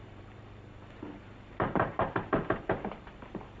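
Rapid knocking on a door: a quick run of about ten sharp raps in just over a second, starting a little before halfway, with a few weaker raps after.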